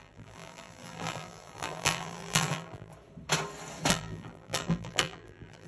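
A small electric motor running with a steady hum and high whine that stops near the end, over repeated knocks, clicks and scrapes of handling against hard surfaces.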